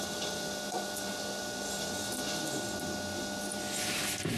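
Mostly quiet, with a faint steady hum, a single light metallic click about a second in, and faint scraping near the end, from pliers working a rivet out of the motor housing's number plate.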